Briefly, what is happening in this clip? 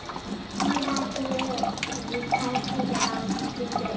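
Water running from a kitchen tap while apples are peeled and diced, with sharp clicks and knocks from the peeler and knife.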